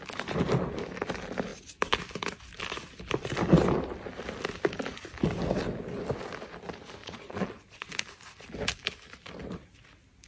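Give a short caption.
Hands crushing and squeezing crumbly blocks of gym chalk in loose chalk powder: an irregular run of crunches and crackles, with some louder crunches.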